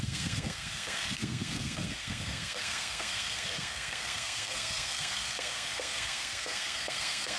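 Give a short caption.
Chopped meat sizzling in a nonstick frying pan on a portable gas stove.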